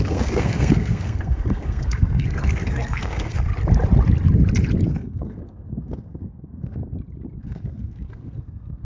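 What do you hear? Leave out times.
Wind buffeting the microphone over the water sounds of paddling a two-person inflatable kayak.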